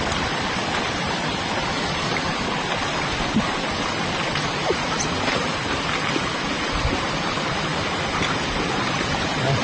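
Steady rush of running stream water, with a few faint clicks and snaps.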